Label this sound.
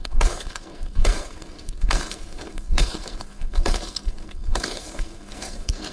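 machete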